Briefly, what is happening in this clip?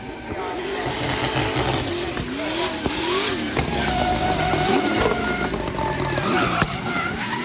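Drift car's engine revving hard, its pitch rising and falling over and over as the car slides, with tyre squeal and scrubbing.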